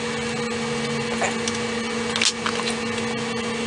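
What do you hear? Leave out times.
A steady electrical hum with a fainter high whine above it. Over it come a few light metal clicks of tie wire and pliers as the wire is twisted tight around exhaust heat wrap.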